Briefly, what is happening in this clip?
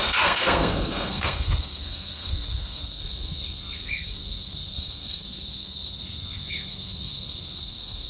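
Steady high-pitched chirring of insects.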